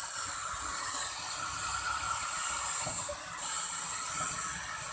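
Handheld hair dryer blowing at a wet cat: a steady rushing hiss with a high whine. The sound dips briefly about three and a half seconds in.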